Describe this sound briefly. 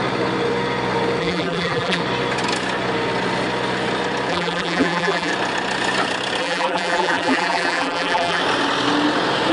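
Tractor engine running steadily, driving a Falke vertical feed mixer wagon whose auger churns hay and feed in the tub. There is a light click or knock here and there.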